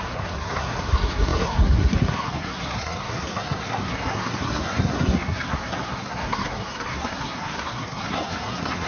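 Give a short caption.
Water rushing and trickling steadily along the pontoons of a moving pedal-driven water bike.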